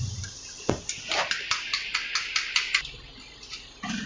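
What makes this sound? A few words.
potato masher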